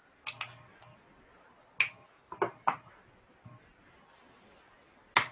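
Reed knife scraping oboe cane: about five short, separate scratchy strokes, two of them close together about three seconds in, the loudest near the end.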